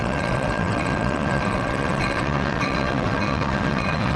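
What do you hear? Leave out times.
Level-crossing bells ringing as a CN freight train's diesel locomotives approach and pass, the train noise growing louder.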